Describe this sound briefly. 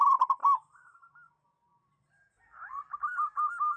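Zebra dove (perkutut) cooing.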